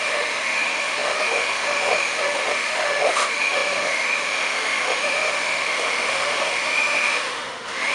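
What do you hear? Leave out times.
Handheld electric mixer running, its beaters whirring steadily through crepe batter in a stainless steel bowl.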